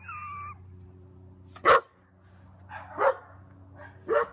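German Shepherd puppy barking: a short high whine at the start, then three sharp barks, the first and loudest about two seconds in.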